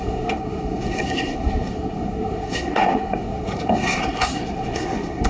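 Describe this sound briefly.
Light taps, clicks and rustles of a cardboard window box and its plastic display base being handled.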